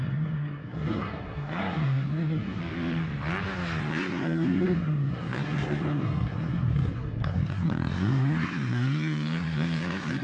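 Four-stroke Suzuki motocross bike revving hard on a dirt track, its engine note repeatedly climbing and dropping every second or so as the throttle is opened and chopped through corners and shifts.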